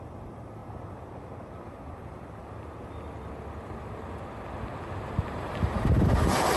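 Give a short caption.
2016 Ford F-150 pickup with the 3.5L EcoBoost V6 driving up, a low steady hum that slowly grows louder.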